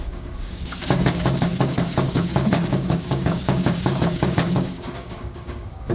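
A red Scotch-Brite pad is scrubbed back and forth by hand over the stainless steel top of a grill body, in quick rasping strokes of about four a second. This is hand-polishing to brighten the steel and lay down a grain finish. The scrubbing starts about half a second in and stops about four and a half seconds in, and a single light knock follows near the end.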